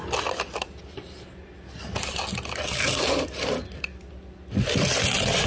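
Firework packaging rustling and crinkling as it is handled and pulled at, in two spells, the second and louder one near the end.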